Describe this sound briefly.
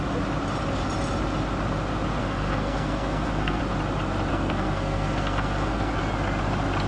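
Diesel engine of an old crawler excavator running steadily as it works its boom and bucket, with scattered short clanks.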